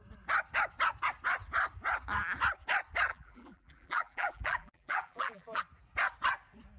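Young West Highland White Terrier barking in quick, high, yappy barks, about three a second with a couple of short pauses, excited at a burlap sack being teased in front of it.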